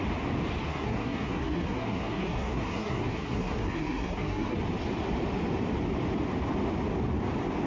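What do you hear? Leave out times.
Pacific Ocean surf breaking offshore and washing up a flat sandy beach, a steady rushing of waves.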